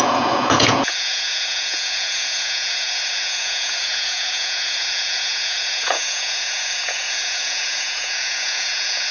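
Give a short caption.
A few handling knocks.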